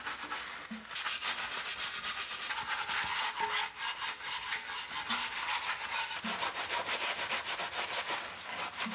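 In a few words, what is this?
scrubbing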